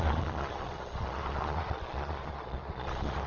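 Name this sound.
snowplow truck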